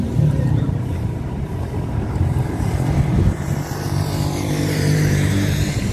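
A vehicle engine running steadily close by with a low hum, and a second vehicle going past about three and a half to five and a half seconds in.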